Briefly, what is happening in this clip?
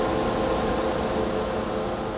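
Ambient drone.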